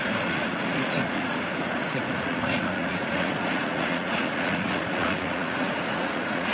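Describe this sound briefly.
Gas torch flame burning with a steady, even rushing noise as it fires a mint green opaque enamel coat on a metal disc from beneath a trivet.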